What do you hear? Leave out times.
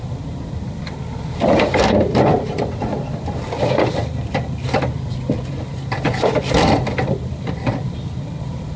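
HP LaserJet Pro M225dw laser printer mechanism clicking over a low steady hum.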